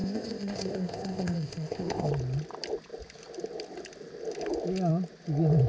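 Muffled human voice heard through water, a person humming or calling in gliding, wordless phrases, over a scatter of sharp underwater clicks.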